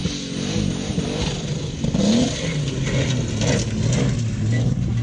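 Turbocharged Ford AU engine in an ex-XF Falcon modified sedan, revving up and down as the car is driven hard on dirt; its pitch climbs sharply about two seconds in, then holds and wavers.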